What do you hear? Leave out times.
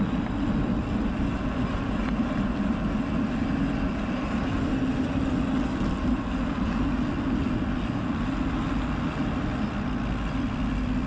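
Steady rumble of a road vehicle in motion, slowly fading.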